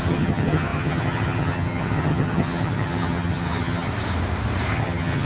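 Double-stack intermodal freight cars rolling past on steel rails: a steady low rumble of wheels on track, with a few louder knocks about half a second in and again about two and a half seconds in.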